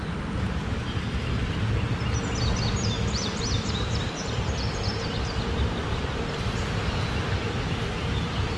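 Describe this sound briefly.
Outdoor creek-side ambience.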